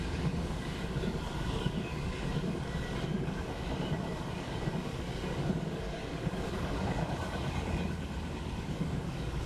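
Double-stack intermodal freight train rolling past: a steady, loud rumble and clatter of steel wheels on the rails as the container cars go by.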